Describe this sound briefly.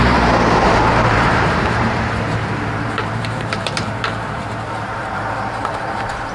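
A vehicle passing close by.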